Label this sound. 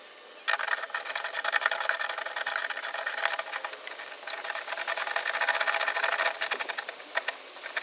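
ratchet wrench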